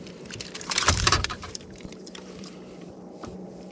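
Handling noise as a landed bass is hooked onto a handheld fish scale in a boat: a loud scuffling bump about a second in, then scattered light clicks over a steady low hum.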